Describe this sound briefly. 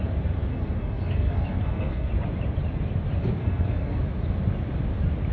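Wind rumbling on the microphone.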